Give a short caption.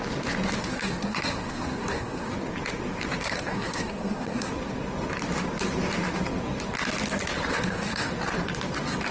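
A sheet of A4 paper being folded and creased by hand in origami: irregular, faint crinkling and rustling with many small sharp crackles as the folds are pressed flat.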